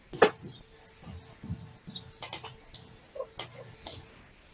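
A few faint computer mouse clicks, spaced unevenly, as a menu option is picked and a dialog opens. A faint steady hum runs underneath.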